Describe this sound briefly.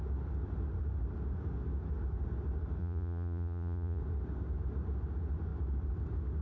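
Cabin noise of a De Havilland Canada Dash 8-400 taxiing, dominated by the Pratt & Whitney Canada PW150A turboprop and its propeller just outside the window. It is a steady, even, low drone with a dense rumble above it.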